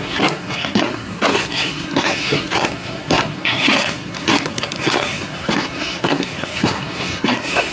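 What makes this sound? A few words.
footsteps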